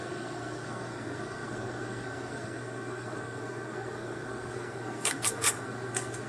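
Steady low hum of room ventilation, with a few short sharp clicks about five seconds in.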